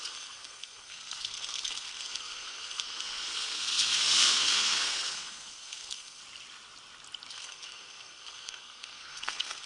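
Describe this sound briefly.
Small sea waves washing up the beach, the foam fizzing over the sand.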